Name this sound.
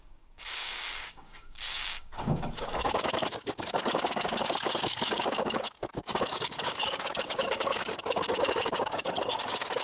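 machine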